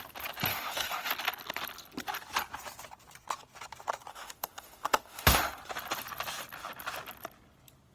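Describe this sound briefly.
Metal cartridges rattling and clinking against each other as they are handled at a cardboard ammunition box.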